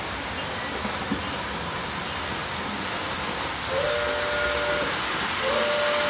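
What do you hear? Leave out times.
O scale model trains rolling on three-rail track, a steady rumble and hiss of wheels and motors.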